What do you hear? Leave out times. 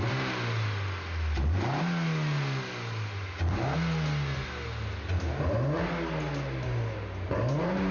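Exhaust of a 2006 Honda S2000 (AP2) 2.2-litre four-cylinder engine through an ASM I.S.Design silencer kit muffler, revved over and over.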